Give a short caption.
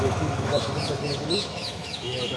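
People talking.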